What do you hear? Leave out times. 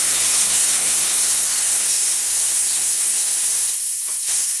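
Wet tomato-and-spice paste hitting hot oil in a kadhai.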